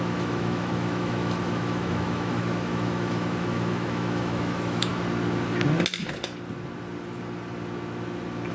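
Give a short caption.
A steady background hum with several low tones, broken by sharp metallic clicks from small hardware and hand tools. The clicks come as split washers, nuts and a screwdriver are worked onto the fan motor housing's bolts.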